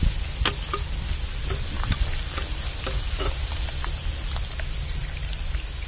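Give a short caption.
Masala-coated ivy gourd pieces deep-frying in hot oil in an iron kadai, sizzling steadily with scattered sharp pops while a perforated skimmer stirs and lifts them.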